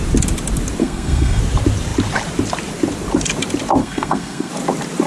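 Fishing kayak on calm water: a low rumble of water against the hull that fades out around the middle, with irregular small clicks and knocks of gear being handled on board.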